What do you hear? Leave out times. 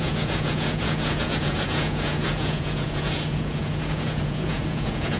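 Graphite pencil scratching on drawing paper in quick, short hatching strokes as cat fur is shaded, faint and in clusters, over a steady low hum.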